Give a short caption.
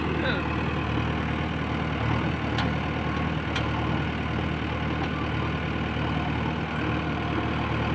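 JCB 3DX backhoe loader's diesel engine running steadily while the backhoe digs, with several sharp knocks scattered through.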